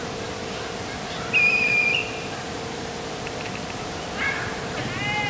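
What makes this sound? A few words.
whistle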